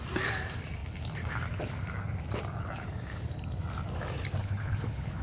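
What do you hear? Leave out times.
Two glass marbles rolling down side-by-side lanes of plastic Hot Wheels track, with a handful of scattered clicks and knocks.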